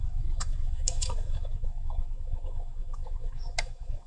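A few sharp, scattered clicks of a computer mouse and keyboard, about four in all, over a low steady hum of background noise.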